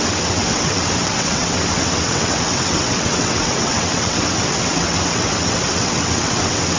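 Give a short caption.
Small river running over rocks, a steady even rush of water.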